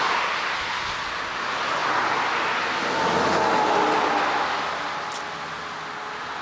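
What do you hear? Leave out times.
Twin jet engines of an Airbus A320-family airliner at takeoff thrust on its takeoff roll: a steady roar that swells and fades in waves as the aircraft accelerates toward and past the listener.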